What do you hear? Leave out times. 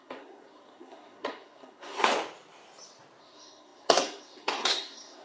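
Toys knocking and clattering on a wooden floor as a toddler handles them: scattered sharp knocks of plastic building blocks and small toys being tapped and set down, with short quiet gaps between.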